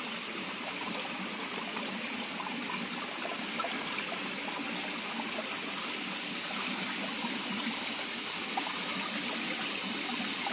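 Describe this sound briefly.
Shallow rocky stream trickling steadily over stones and pebbles.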